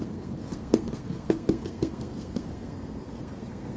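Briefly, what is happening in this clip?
Paper scraps in a cardboard box being rustled and scratched by hand.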